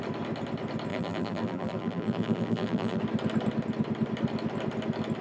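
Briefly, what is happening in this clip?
Motorboat engine running steadily with an even hum.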